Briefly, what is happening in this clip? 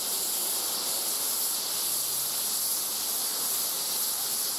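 Steam locomotive No. 75014, a BR Standard Class 4 4-6-0, hissing steadily as it blows off steam at its safety valves.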